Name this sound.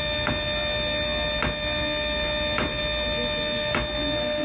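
label printer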